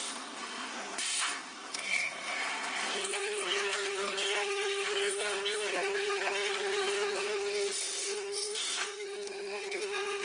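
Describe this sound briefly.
Mortising machine running with a steady motor hum while its chisel cuts into a wooden block.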